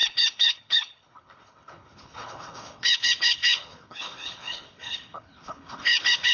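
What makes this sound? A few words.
parakeet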